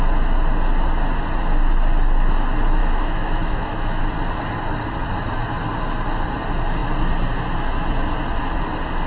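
Quick 861 hot air rework station blowing at full airflow (set to 100 at 400 degrees), a steady rushing of air over a circuit board as it melts the solder under a charging-port connector.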